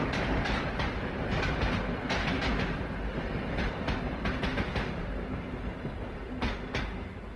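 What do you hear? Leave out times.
Steam train rolling past, its wheels clattering over the rail joints in an irregular run of sharp clicks.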